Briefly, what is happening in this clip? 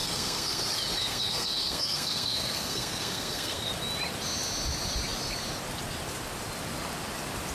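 Wild birds chirping and trilling in quick high-pitched runs, with a few short whistles, over a steady faint background hiss; a couple of low bumps stand out.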